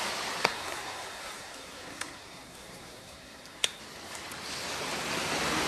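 Soft rushing of water washing at a shoreline, dying down around the middle and swelling again toward the end, with three short sharp clicks.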